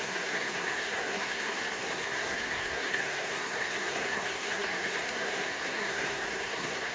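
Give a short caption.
Shallow river flowing and rippling over pebbles and stones, a steady babbling rush of water.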